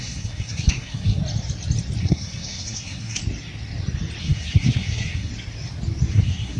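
Outdoor ambience: birds chirping faintly, with a few short high notes near the end, over an uneven low rumble.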